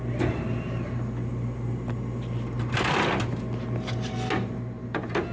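Drink vending machine working through a sale over its steady hum: a loud clattering burst about two and a half seconds in as the bottle is dispensed, then a few sharp clicks near the end.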